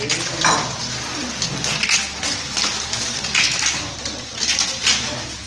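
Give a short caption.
Palm fronds rustling and crackling as they are handled and split, with irregular sharp crackles, under faint background voices.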